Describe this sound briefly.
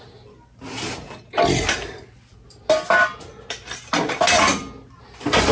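Galvanized sheet-metal bin loaded with tools and chain being pulled across a concrete floor: several short scrapes and clanks.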